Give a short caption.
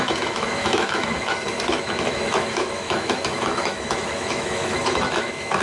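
KitchenAid stand mixer running with its metal meat-grinder attachment, grinding raw bone-in chicken thighs: a steady motor whine with frequent cracks and crunches as the chicken bones go through the grinder.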